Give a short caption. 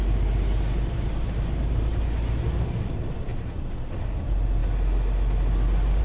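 Articulated lorry driving, heard from a camera mounted outside on the cab: a steady, loud rush of engine, road and wind noise.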